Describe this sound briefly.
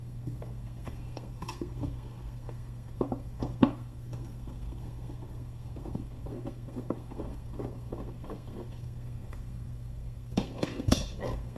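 Scattered clicks, scrapes and knocks of hands working on a car's Harman Kardon amplifier and its metal housing: tools at screws, the unit being shifted and its wiring harness connectors handled.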